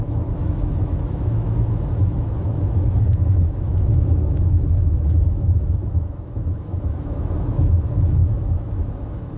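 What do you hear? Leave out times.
A car's road and engine noise heard from inside the cabin while driving: a steady low rumble.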